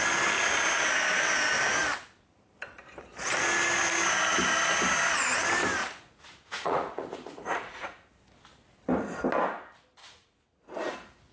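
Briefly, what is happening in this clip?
Cordless drill boring three holes, one after another, into the edge of an 18 mm chipboard panel through a drilling jig.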